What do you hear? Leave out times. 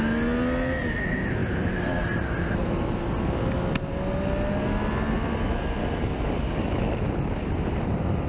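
Yamaha MT sport motorcycle engine accelerating through the gears, its note rising in pulls with drops at each shift.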